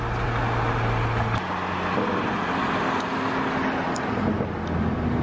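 Cars driving along a road, heard from inside a moving car: steady road and wind noise under a low engine note, which changes pitch about one and a half seconds in.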